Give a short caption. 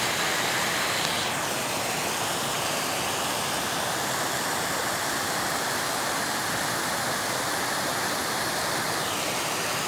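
Water from an overflowing reservoir rushing down a rocky spillway in cascades and running on over the rocks: a steady rush of falling water.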